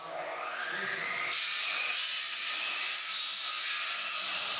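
A power tool running, with a whine that rises in pitch over the first second or so and then holds steady over a loud hiss.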